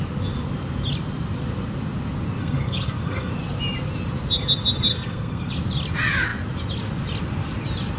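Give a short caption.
Hummingbirds chipping around nectar feeders.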